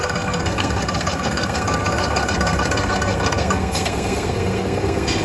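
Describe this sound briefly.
Heavy metal-forming press running steadily as its die closes on a steel cylinder ring, with a constant low hum.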